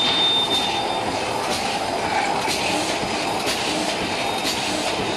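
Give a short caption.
Two-line bottom-seal bag making machine with a flying knife running, a steady mechanical noise with an even, repeating clack of its cycle.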